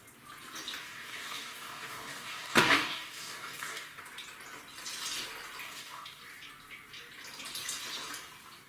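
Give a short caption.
String mop being sloshed and worked in a plastic bucket of water, splashing and dripping.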